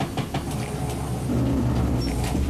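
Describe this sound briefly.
Brother T520W ink tank printer's mechanism running through its first power-on initialisation.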